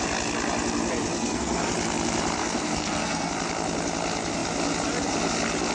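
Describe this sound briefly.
Rescue helicopter with a two-bladed main rotor hovering and setting down nearby. Its turbine and rotor run loud and steady throughout.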